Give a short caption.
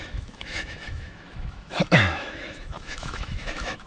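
A climber panting hard with effort.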